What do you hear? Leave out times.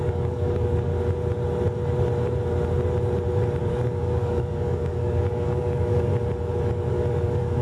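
Cabin noise of a Bombardier Q400 turboprop airliner: the twin Pratt & Whitney PW150A engines and propellers droning steadily, with a constant hum tone on top. The aircraft is on approach with its landing gear down.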